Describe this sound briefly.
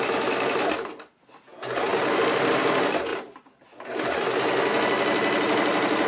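Domestic sewing machine running at a steady speed, sewing a straight stitch.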